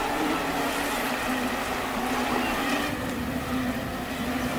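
Mosquitoes buzzing: a steady, slightly wavering drone.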